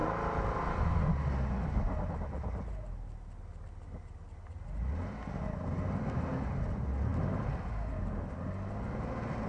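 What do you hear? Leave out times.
Short-wheelbase Mitsubishi Pajero 2 revving hard with its wheels spinning in deep snow, stuck and trying to dig itself free. The engine pitch rises and falls, and it eases off a few times between bursts of revs.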